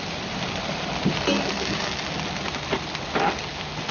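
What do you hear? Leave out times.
Vegetables and udon noodles sizzling in oil on a hot Blackstone steel griddle, a steady frying hiss with a few brief taps.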